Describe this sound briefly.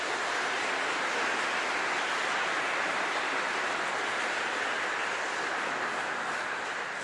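Large audience applauding.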